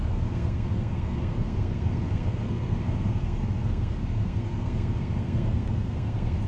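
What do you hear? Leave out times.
John Deere combine harvester's engine running steadily, heard from inside the cab as a low rumble with a few faint clicks.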